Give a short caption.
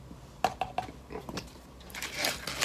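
Pre-workout powder being dumped in, with the plastic tub and scoop being handled.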